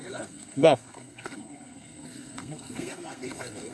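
Background murmur of several people talking, with one brief loud vocal call or exclamation about a second in.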